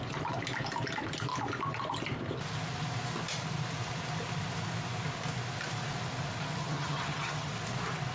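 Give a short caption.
Quick, irregular clicking of a utensil against a plastic bowl of raw eggs. After a cut, a stir-fry sizzles steadily in a frying pan, with occasional taps of silicone tongs on the pan.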